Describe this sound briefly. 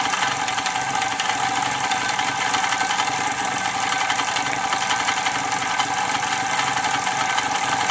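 Pre-war Mamod Minor 1 toy steam engine running steadily and smoothly: a fast, even chuffing with a constant steam hiss.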